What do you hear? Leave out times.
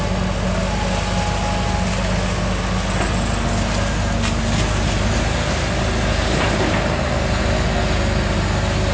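Sumitomo S265 long-reach hydraulic excavator's diesel engine running steadily under load as the arm digs and swings.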